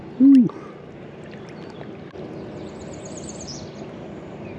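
Steady sound of running river water, with a man's brief grunt or hum about half a second in. A small bird gives a high, rapid trill around three seconds in.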